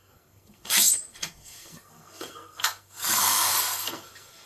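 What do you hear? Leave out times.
Household noises from a neighbour's flat downstairs.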